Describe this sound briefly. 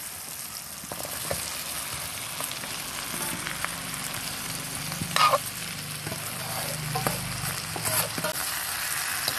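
Oil sizzling in a wok as a tomato and onion paste is fried and stirred with a metal spatula, the spatula scraping and clicking against the pan.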